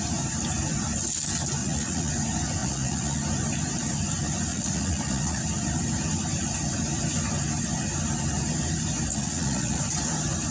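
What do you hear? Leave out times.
Steady low rumble of a car idling, heard inside the cabin.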